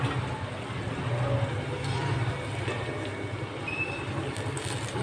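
Besan-battered green chillies sizzling as they deep-fry in hot oil in an iron kadhai. Near the end, a slotted steel spoon clicks and scrapes against the pan as they are turned.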